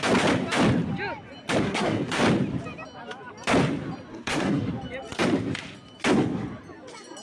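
A ragged volley of gunshots from traditional long-barrelled black-powder guns: about ten loud shots at uneven intervals, some in quick runs of two or three, each trailing off briefly before the next.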